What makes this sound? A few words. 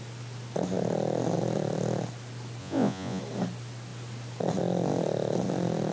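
dog snoring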